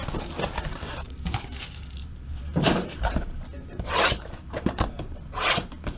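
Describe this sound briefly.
Plastic shrink wrap being torn and crinkled off a sealed trading-card hobby box by hand. Steady rustling is broken by a few sharp snaps.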